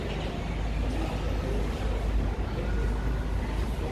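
Steady low rumble of outdoor background noise, even throughout, with no single event standing out.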